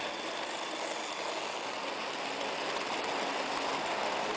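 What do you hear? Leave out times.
Vintage model train running on metal track, passing close by with a steady rattling run of its motor and wheels.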